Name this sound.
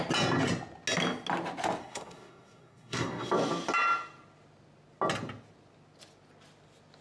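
metal tools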